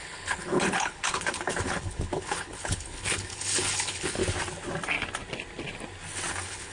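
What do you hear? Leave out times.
Small hand tools and tablet parts being handled during a screen repair.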